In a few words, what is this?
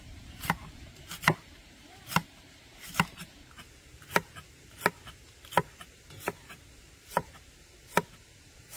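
knife chopping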